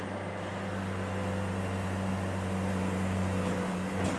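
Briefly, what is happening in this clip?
A steady, low mechanical drone, like a motor running, with a few faint knocks and clicks.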